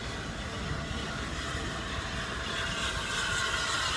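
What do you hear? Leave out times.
Steam locomotive Flying Scotsman, an LNER A3, standing at a platform with steam hissing loudly and evenly.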